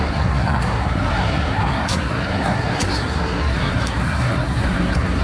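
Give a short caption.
City street ambience: a steady low rumble of traffic.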